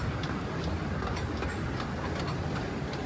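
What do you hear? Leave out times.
Taipingshan forest railway's small tourist train (bong-bong car) running along its track.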